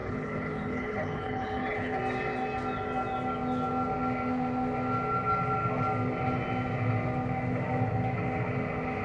lisbon goethe institut - sound installation
sound installation in the garden of goethe institute